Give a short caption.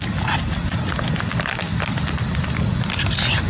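A metal spoon clicking and scraping against a camping pot while stirring small fish in egg and flour batter.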